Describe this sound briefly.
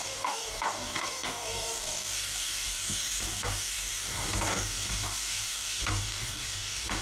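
Finely chopped onion sizzling in hot oil in a frying pan. A wooden spoon taps and scrapes the onion out of a plastic chopper bowl.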